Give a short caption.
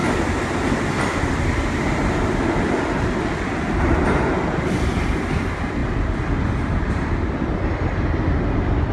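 A New York City subway train running on elevated steel track, a steady rumbling noise.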